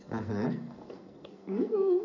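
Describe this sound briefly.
A person chewing a mouthful of sandwich.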